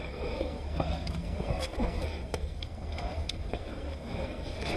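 Paintball magazines being handled during a reload: scattered sharp clicks and knocks over a steady low rumble on the head-camera microphone.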